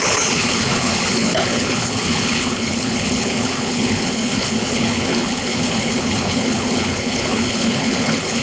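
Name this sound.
frying food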